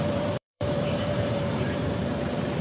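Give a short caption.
Steady aircraft engine noise with a constant high whine running throughout.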